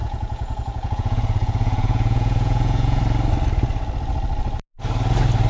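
Motorcycle engine running steadily while riding. About five seconds in it cuts out for an instant, then comes back louder.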